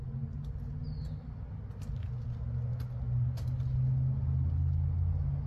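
A steady low hum with a few light clicks and a short, high, falling squeak about half a second in.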